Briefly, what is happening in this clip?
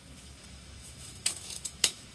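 Scissors snipping ribbon.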